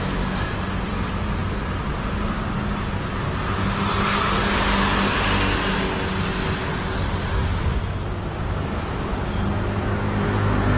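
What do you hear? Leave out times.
Street traffic ambience: a steady low rumble of motor vehicle engines, with several vehicles swelling past and fading.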